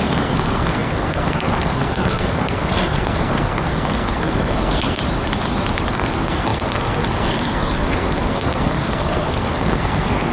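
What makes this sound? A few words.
sparrow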